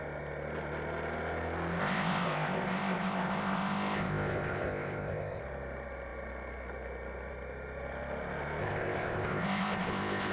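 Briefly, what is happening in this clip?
Motorcycle engine running under way, its pitch climbing and falling as the rider accelerates and eases off through the bends.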